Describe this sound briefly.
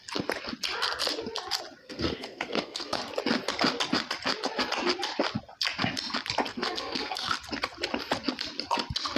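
Wet chewing and lip smacking of a person eating oily meat by hand, a dense, irregular run of clicks and squelches.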